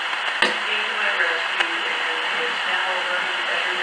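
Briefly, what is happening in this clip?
A person's voice speaking faintly, off-microphone, over a steady hiss.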